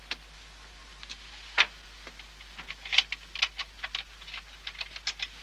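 Irregular sharp clicks and light taps, a few a second, with one louder click about one and a half seconds in and a cluster around three to three and a half seconds in, over a low steady hum.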